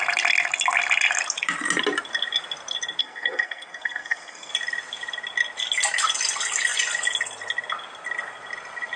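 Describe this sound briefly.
Brewed coffee dripping from a pour-over dripper's paper filter into a glass server, in small irregular drips over a faint steady high whine.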